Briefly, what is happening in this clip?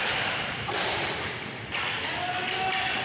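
Repeated heavy thuds and knocks of inline roller hockey play, echoing in the arena.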